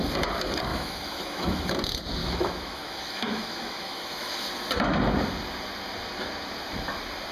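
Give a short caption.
Pneumatic air chisel hammering through a van's sheet-steel floor in several long bursts with short pauses between them.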